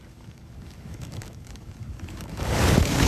Sound effects > Human sounds and actions
711 N 125th Plaza
Sucking my bf’s best friend off when my bf left for work (huge 9 inch bbc)
Cheating, Oral, orgasm